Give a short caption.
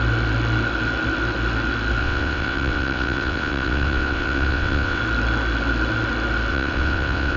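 Paramotor engine and propeller running steadily in cruising flight: a constant high whine over a low rumble, with wind noise on the microphone.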